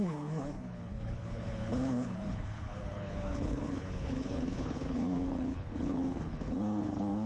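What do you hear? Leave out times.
TM 125 MX two-stroke motocross bike engine revving hard, its pitch climbing and dropping again and again as the rider opens the throttle, shifts and rolls off. A steady rush of wind over the helmet-mounted microphone runs underneath.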